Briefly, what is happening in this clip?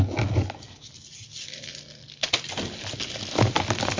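Hands crushing and crumbling reformed gym chalk into loose powder: irregular soft crunches and crackles with powder pattering down.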